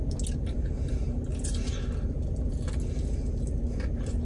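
A person chewing a mouthful of juicy fried chicken nugget, with a few short wet clicks from the mouth over a steady low hum.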